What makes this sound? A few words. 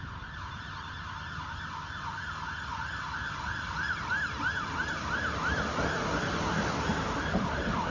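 level crossing alarm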